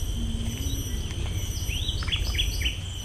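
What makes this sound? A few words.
birds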